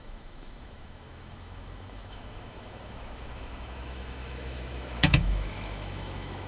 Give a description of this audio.
Sitting, drinking coffee, talking